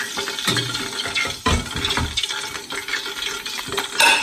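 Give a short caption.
Kitchen utensils stirring and scraping in a pan and clinking against dishes.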